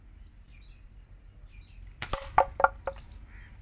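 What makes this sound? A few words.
air rifle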